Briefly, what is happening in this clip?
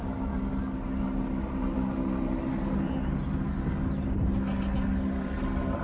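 Heavy engine running steadily at a constant pitch, a low even drone.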